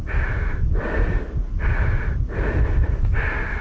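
A person breathing hard through the mouth, quick rasping breaths in and out about one every 0.7 seconds, over a low rumble of wind on the microphone.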